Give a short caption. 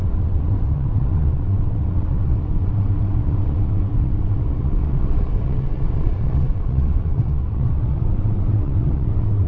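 Steady low rumble of a car's engine and tyres on the road, heard from inside the cabin while cruising.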